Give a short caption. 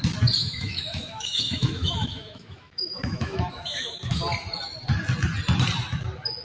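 A basketball being dribbled on a hardwood gym floor, bouncing at an irregular pace. Short high squeaks from sneakers and players' voices ring in the large gym.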